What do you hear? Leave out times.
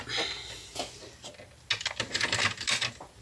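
Sliding-blade paper trimmer being worked.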